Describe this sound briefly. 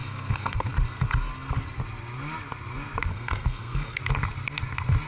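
Snowmobile engine running at varying throttle, its pitch rising and falling again and again, with many short knocks and thumps as the sled jolts over the snow.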